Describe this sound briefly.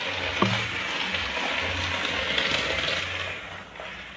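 Small battery-powered light-up toy car running around a flexible plastic race track, its little motor and wheels making a steady mechanical clatter.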